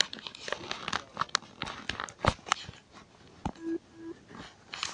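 Korg Kaossilator app playing its 8bitReverse sound from the touch pad: scattered short crunchy clicks, then two brief low beeps about four seconds in.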